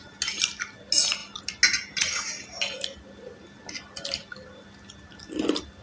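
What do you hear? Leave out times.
Close-miked eating sounds: wet chewing and lip smacks over Maggi noodles, with steel forks clinking and scraping on steel plates.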